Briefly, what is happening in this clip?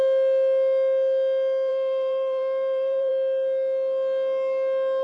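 ASC T-128 rotating tornado siren sounding the steady Alert tone.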